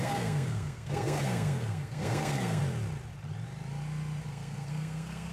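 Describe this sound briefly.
CFMoto 800MT parallel-twin engine running through an SC-Project Rally Raid slip-on muffler: it idles.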